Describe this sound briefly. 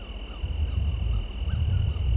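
A cricket trilling in one unbroken, steady high tone, over a louder, uneven low rumble of wind on the microphone.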